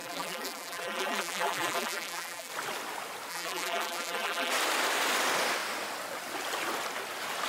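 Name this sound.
water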